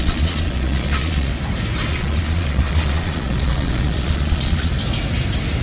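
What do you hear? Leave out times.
Freight cars of a manifest train, tank cars and covered hoppers, rolling past close by: a steady low rumble of steel wheels on rail with occasional clicks and clanks.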